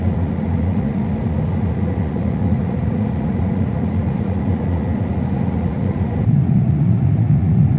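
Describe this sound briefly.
Steady low rumble of a John Deere combine running at harvest, heard inside its cab.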